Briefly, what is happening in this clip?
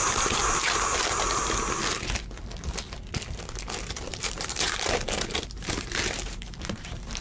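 Trading card pack wrappers being torn open and crinkled by hand, a quick run of crackles and rips.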